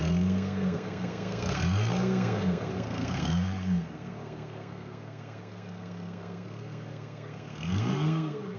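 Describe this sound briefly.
Pagani Zonda F Roadster's 7.3-litre Mercedes-AMG V12 idling and revved repeatedly with short throttle blips, each rising and falling quickly in pitch.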